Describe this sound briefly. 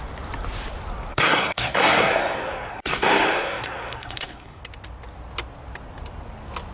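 Shotguns firing on a pheasant shoot.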